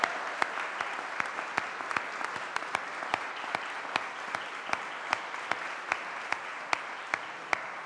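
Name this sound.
applause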